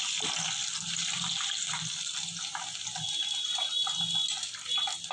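Prawns deep-frying in hot oil, a steady sizzle with scattered crackles, while a wire-mesh strainer lifts them out. A sharp click comes about four and a half seconds in, and the sizzle falls away near the end.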